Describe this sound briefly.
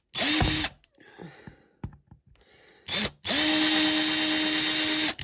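Power drill running as it drills out the rivets of a die-cast toy car's baseplate, with a steady motor whine.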